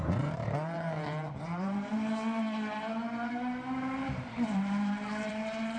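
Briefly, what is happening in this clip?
A rally car's engine being driven hard.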